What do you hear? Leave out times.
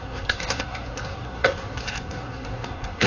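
Irregular small clicks and taps of hard plastic parts being handled and fitted together: a GPS mast mount with its screws being test-fitted onto a 3DR Solo drone.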